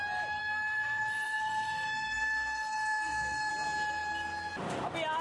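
A horn sounding one long blast at a single steady pitch, which cuts off abruptly about four and a half seconds in. Voices shout after it.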